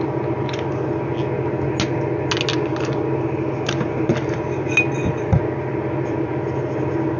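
Permanent markers being handled and set down on a table: a few short, sharp plastic clicks and clatters, the sharpest about one and a half seconds in, over a steady low hum.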